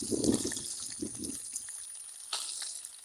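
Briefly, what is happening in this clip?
Piranha and traíra fish deep-frying in a pan of hot oil, a steady sizzle and hiss.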